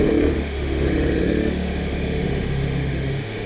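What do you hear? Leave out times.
Proxxon Super Jigsaw running, its blade cutting through a dried gourd shell.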